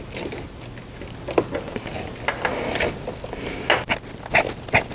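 Scattered light clicks and knocks, bunched together and loudest near the end, over a faint rustle. A brake booster vacuum pump is being fished down between hoses and lines and worked into its seat on the engine by hand.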